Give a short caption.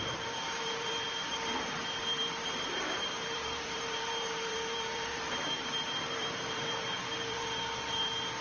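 Upright vacuum cleaner running loud and steady with a constant whine.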